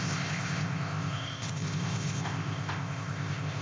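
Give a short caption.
Stick arc welding on the broken teeth of a steel truck gear: the arc crackling over a steady low machine hum.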